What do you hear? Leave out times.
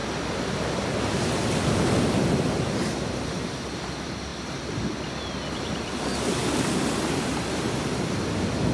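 Sea waves washing onto a beach.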